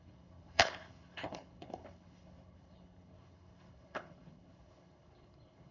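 A bat hits a softball off a batting tee with a single sharp crack about a second in. A few fainter knocks and clicks follow.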